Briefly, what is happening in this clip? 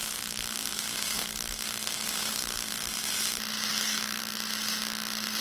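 MIG welding arc on aluminum, fed from a spool gun.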